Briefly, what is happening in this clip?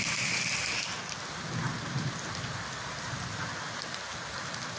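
Heavy rain falling steadily.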